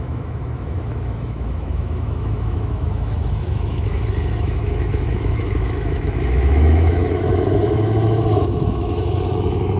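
Cammed V8 of a Chevrolet SS running at low speed as the car rolls up and past close by, getting louder as it nears. The sound cuts off suddenly near the end.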